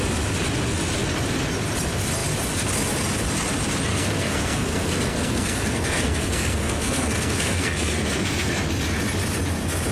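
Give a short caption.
Freight train cars rolling past at close range.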